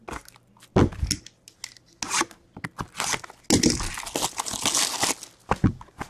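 Packaging of a box of Trilogy hockey cards being opened: plastic wrap and packs torn and crinkled. There is a sharp knock about half a second in and a long run of crinkling a little past the middle.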